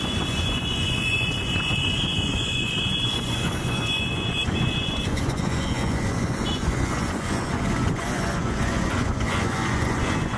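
Many motorcycle and scooter engines running together in a moving pack, a dense steady rumble. A high steady tone sits over it for the first half and stops about five and a half seconds in.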